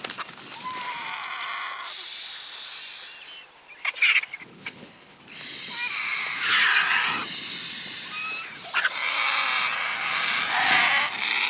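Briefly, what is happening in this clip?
Vultures squabbling over a carcass, giving harsh, rasping calls in repeated bouts.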